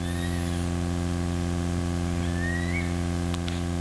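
Steady electrical hum from the microphone and sound system, holding one low pitch with its overtones. A few faint high chirps rise over it, and there is a faint click near the end.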